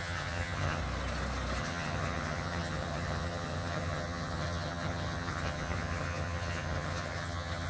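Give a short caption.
Ford tractor's diesel engine running steadily while it pulls and drives a round baler through straw, with the baler's machinery working alongside.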